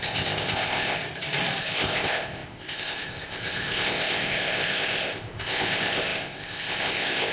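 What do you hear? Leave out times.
A turning tool cutting across the face of a large spinning blank of Albizia lebbeck wood on a lathe, a steady noisy shearing over the lathe's low hum. The cut breaks off briefly several times as the tool lifts.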